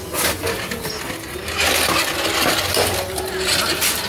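Metal hand tools clinking and clicking against an air-conditioner unit's sheet metal and wiring as it is stripped down, with two sharper clicks about one and a half and two and a half seconds in.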